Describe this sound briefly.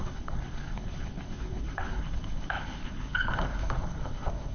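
Whiteboard marker squeaking and scratching on the board in short, irregular strokes as a word is written, over a steady low hum.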